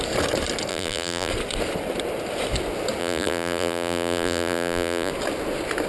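Mountain bike riding fast down a dirt forest trail: a steady rushing noise of tyres on dirt, broken by frequent sharp rattles and knocks from the bike over bumps and stones, the loudest knock about three and a half seconds in.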